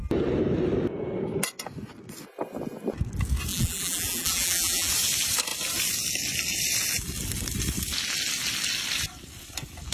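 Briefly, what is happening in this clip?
Thick yak steak sizzling on a hot griddle pan over a charcoal stove.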